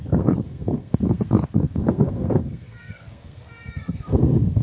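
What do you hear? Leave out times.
A run of irregular knocks and rustles.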